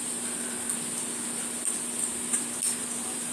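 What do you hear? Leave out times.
Scattered sharp clicks and taps of fingers and nails on a small jar of peel-off face mask as its lid and seal are picked at, about six in all.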